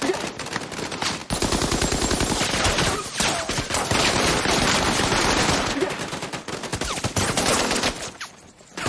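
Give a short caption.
Heavy gunfire from many guns in a battle scene.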